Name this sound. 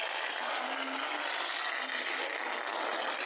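toy car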